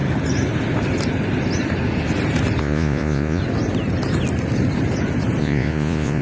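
Open-field rural ambience: a steady low rumble, with a few faint bird chirps now and then.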